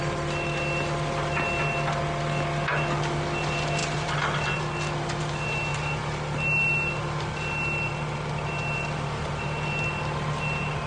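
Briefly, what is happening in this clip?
Skid steer's engine running steadily under load while its reversing alarm beeps over and over as it backs up, dragging the old Massey Ferguson loader out on a chain.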